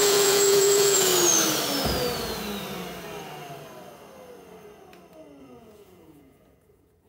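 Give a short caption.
Rotary hammer drill boring into a tiled concrete wall in hammer mode.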